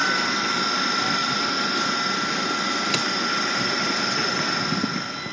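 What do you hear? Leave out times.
Class 387 electric multiple unit at a stand: a steady high whine at two pitches over a low rumble.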